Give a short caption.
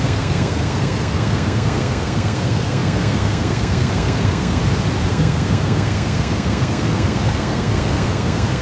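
Horseshoe Falls at Niagara: a loud, even, deep rush of the falling water, heard from a tunnel portal directly behind it.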